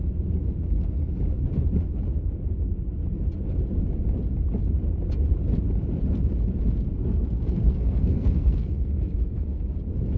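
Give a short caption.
Car driving on a dirt gravel road: a steady, loud, low rumble of tyres on gravel and vehicle noise.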